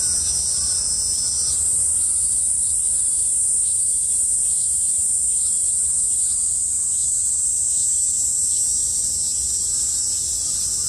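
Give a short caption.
Cicadas singing in a steady, continuous high buzz.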